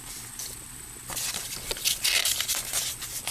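Paper rustling as the pages of a CD booklet are turned by hand, with a few sharp crinkles, starting about a second in.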